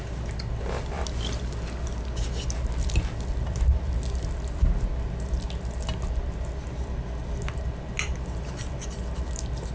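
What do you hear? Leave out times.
Close-miked wet chewing and mouth sounds, with small clicks and squishes of a fork and spoon twirling sauce-coated spaghetti.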